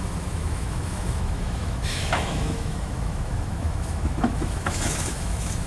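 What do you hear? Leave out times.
A steady low hum.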